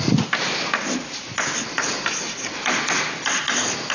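Chalk writing on a blackboard: a run of short, sharp taps and scratches as the strokes of an equation are drawn.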